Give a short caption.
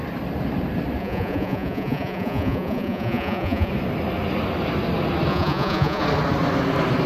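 Long Island Rail Road electric train approaching, its rumble growing steadily louder.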